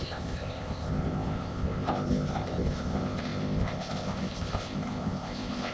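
Outboard engines of a center-console boat running at speed: a steady drone that grows louder from about one and a half seconds in, with rushing water from the hull's spray.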